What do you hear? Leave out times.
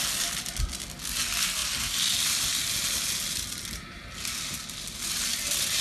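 Homemade rain stick, a cardboard paper towel tube with rice inside, tilted back and forth so the rice trickles through in a faint hissing rush like rain. The rush swells and fades as the tube is turned.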